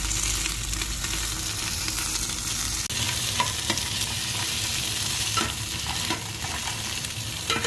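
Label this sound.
frying onions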